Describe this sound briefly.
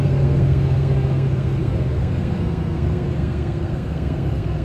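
Mitsubishi Fuso Aerostar city bus heard from inside the cabin. Its six-cylinder diesel idles at a standstill.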